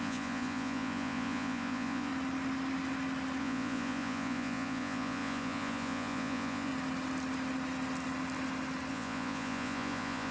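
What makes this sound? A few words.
tractor engine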